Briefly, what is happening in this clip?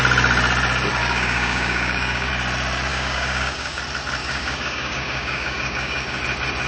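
Diesel tractor engine running close by, working hard while towing a tractor stuck in mud, with a fast, even chugging beat.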